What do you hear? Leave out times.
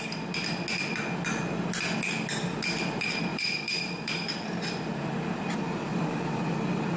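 A small metal spoon clinking and scraping against a small glass dish while Dijon mustard is worked out of it.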